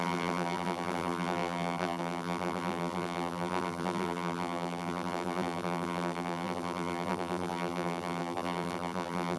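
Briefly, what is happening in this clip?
Steady running noise of an electric intercity train at speed, heard inside the driver's cab, with a constant low hum.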